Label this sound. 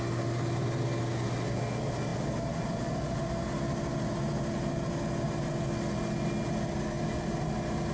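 shop vacuum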